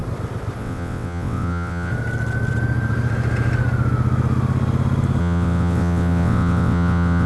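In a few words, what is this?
siren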